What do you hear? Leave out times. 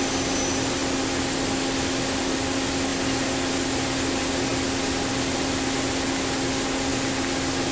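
Daewoo Puma 2000SY CNC turning center standing powered up with its spindle stopped, giving a steady machine hum with a constant tone over a hiss.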